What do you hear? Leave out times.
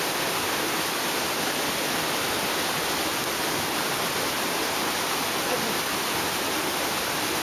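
Shallow rocky river rushing steadily over stones, close by.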